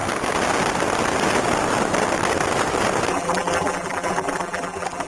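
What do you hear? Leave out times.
Scooter riding at road speed: a steady rush of wind and engine noise with constant crackling buffeting on the microphone.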